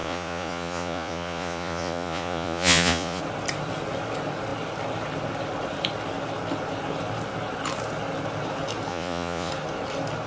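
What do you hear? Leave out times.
Close-miked eating of a frozen chocolate-coated ice cream bar: scattered small clicks of biting and chewing the hard chocolate shell over a steady background noise.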